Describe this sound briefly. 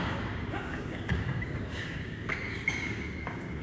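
Thuds and knocks echoing in a large gymnasium.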